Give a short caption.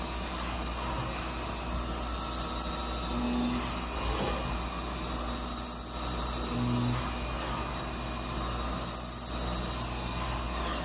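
CNC vertical mill drilling holes with a 0.315-inch drill under flood coolant: a steady hiss of spraying coolant and cutting.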